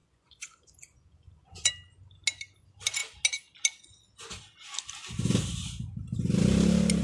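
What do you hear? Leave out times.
Eating from a plate: a metal spoon clinking and scraping against the plate in quick clusters of sharp clicks, some with a short ring.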